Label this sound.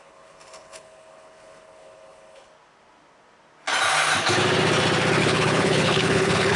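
motorcycle engine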